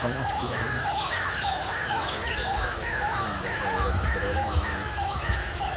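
Birds calling over and over in a steady chorus of short, arched calls about twice a second, with a brief low rumble about four seconds in.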